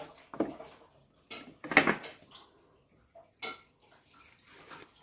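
A kitchen knife slicing green chillies held in the hand, the cut pieces dropping into a plastic bowl: short, irregular clicks and taps, the loudest about two seconds in.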